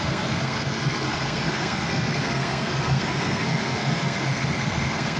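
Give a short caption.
Engine of a blue machine running at a steady speed, a constant low hum with no change in pitch.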